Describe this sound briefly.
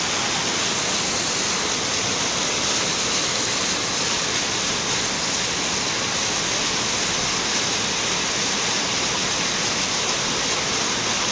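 Fast, muddy floodwater rushing and churning down a street, a loud, steady noise of moving water.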